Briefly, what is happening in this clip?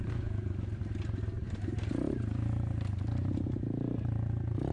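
Apollo RFZ 125cc pit bike's single-cylinder four-stroke engine being ridden at low speed.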